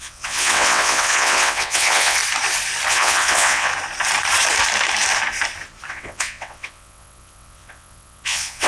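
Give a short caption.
Newspaper pages being turned and handled.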